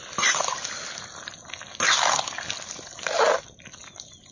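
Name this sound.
spatula stirring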